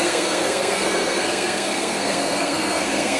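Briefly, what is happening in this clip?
Kirby G5 upright vacuum cleaner's motor running steadily, powering the carpet shampoo system attachment.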